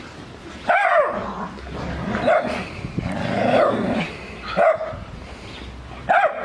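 Small dog barking in short, sharp barks, four or five spread unevenly, with a longer rougher stretch about three and a half seconds in.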